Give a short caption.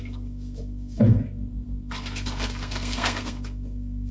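Kitchen handling noises.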